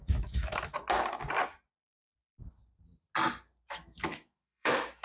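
Clear plastic blister tray crackling and clicking as it is handled, in irregular bursts with a short pause about one and a half seconds in.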